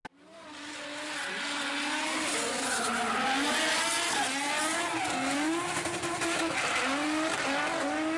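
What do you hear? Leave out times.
Drift car at full slide: the engine revs up and down repeatedly, with squealing tyres throughout.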